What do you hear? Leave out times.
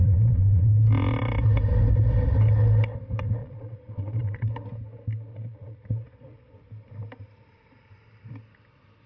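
Steady low rumble of wind and road vibration on a handlebar-mounted GoPro Hero 2 as a bicycle rides down a city street.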